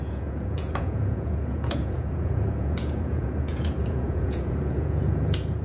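Someone eating rice noodles with chopsticks from a ceramic bowl: scattered sharp clicks, roughly one a second, over a steady low hum.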